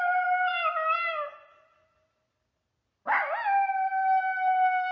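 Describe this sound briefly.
Blue merle puppy howling into a handheld karaoke microphone.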